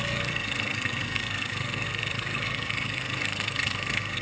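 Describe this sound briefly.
ATV engine running steadily at low speed while crawling through deep mud, heard close up from the rider's helmet.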